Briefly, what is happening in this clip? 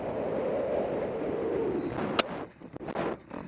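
Kawasaki KX250F's single-cylinder four-stroke engine being ridden on a dirt trail, its note rising and falling as the throttle is opened and closed.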